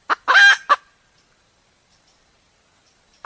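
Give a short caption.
Red junglefowl hen calling.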